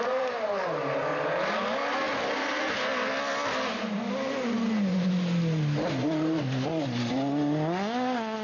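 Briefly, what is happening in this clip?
Osella PA9/90 sports-prototype race car engine revving hard.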